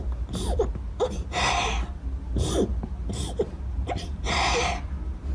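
Several short breathy huffs with brief, falling whimpering sounds between them.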